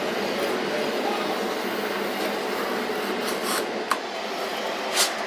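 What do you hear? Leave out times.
Handling noise from cutting and fitting strips of copper self-adhesive film: several short, sharp clicks and crinkles as the knife, the metal ruler and the foil strips are worked, over a steady low hiss.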